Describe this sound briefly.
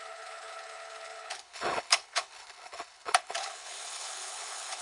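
Sony SL-HF550 Betamax VCR's tape transport working with the cover off.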